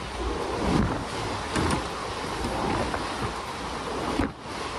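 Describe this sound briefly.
Mumbai suburban electric local train running on the track: a steady rumble and rush of noise with a few short knocks from the wheels and carriages.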